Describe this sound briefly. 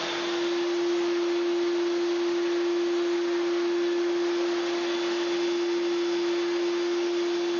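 Hoover Portapower 800 (S1248) portable 800-watt vacuum cleaner running steadily, its motor giving one even whine over a rush of air as it sucks through the hose and wand over carpet.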